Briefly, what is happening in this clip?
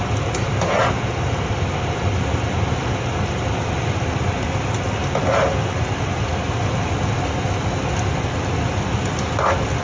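Sauce with shrimp and pasta sizzling steadily in a sauté pan on the stove.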